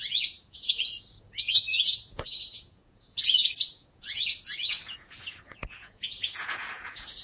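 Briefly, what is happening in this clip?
European goldfinches twittering and singing: phrase after phrase of rapid high chirps and trilled notes, broken by short pauses.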